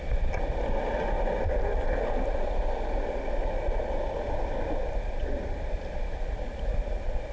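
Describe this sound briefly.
Underwater noise picked up by a camera in its waterproof housing.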